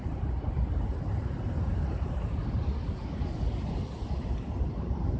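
Steady low rumble of outdoor street noise and wind on a handheld phone's microphone.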